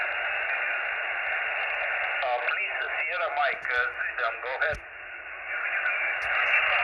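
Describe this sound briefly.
Shortwave transceiver receiving on 20 m single sideband: steady band hiss squeezed by the receive filter into a narrow voice band.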